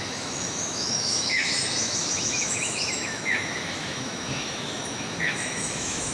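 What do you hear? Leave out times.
Tropical forest ambience: a steady high insect trilling.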